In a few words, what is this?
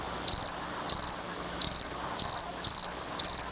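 insect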